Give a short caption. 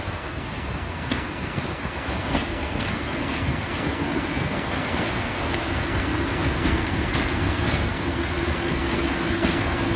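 Pair of Class 97/3 locomotives, rebuilt Class 37s with English Electric 12CSVT V12 diesel engines, pulling away and passing close by. The engines run loud with a steady low drone and a run of sharp wheel clicks.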